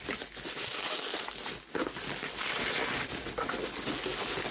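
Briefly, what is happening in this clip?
Paper bags and packaging crinkling and rustling in repeated bursts as they are pushed about and handled.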